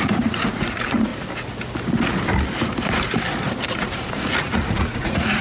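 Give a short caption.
Hands handling a ribbon-tied cardboard gift box: soft rustling of the satin ribbon and box with scattered light taps, and a couple of sharper knocks.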